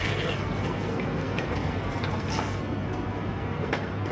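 Hot water poured from a stainless-steel electric kettle into a plastic blender jug, splashing most strongly in the first half-second. Light clicks and taps of the jug follow, over a steady low hum.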